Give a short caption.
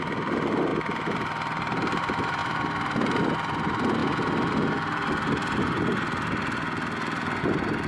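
Kubota RT120 hand tractor's single-cylinder diesel engine running steadily while pulling a trailer loaded with rice sacks through a muddy field.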